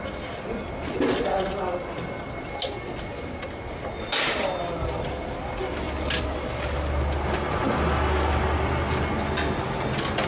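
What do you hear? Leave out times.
Scattered sharp clicks and knocks of a hand tool on the metal and plastic of a car engine's throttle body as it is refitted after cleaning. There are about five.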